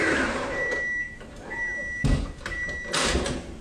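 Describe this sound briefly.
Stand mixer motor running steadily at high speed, whipping marshmallow mass.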